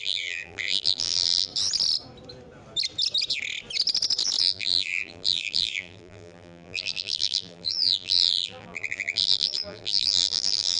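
Caged lark singing: varied phrases of fast chirps, rattling trills and rising whistled notes, each a second or two long, broken by short pauses.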